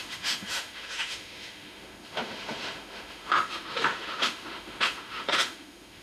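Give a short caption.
Thin laser-cut MDF sheets and parts clacking, scraping and rustling as they are sorted through in a cardboard kit box: a string of irregular sharp knocks and clicks, a few louder ones.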